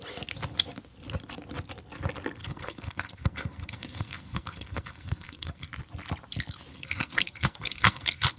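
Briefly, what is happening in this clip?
Close-miked chewing of raw fish sashimi: a dense run of wet clicks and smacks.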